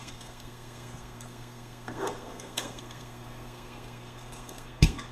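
Small clinks and taps from a homemade gadget of sheet-metal duct, wires and circuit boards being handled in a plastic crate, with one sharp knock about four and a half seconds in, over a steady low hum.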